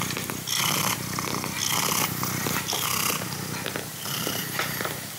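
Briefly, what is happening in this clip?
Domestic cat purring steadily and softly while kneading a plush toy.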